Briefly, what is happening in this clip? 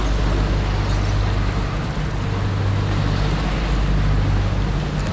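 Tugboat engine running steadily as it tows a loaded barge: a low drone, mixed with water washing against the hulls and a low wind rumble on the microphone.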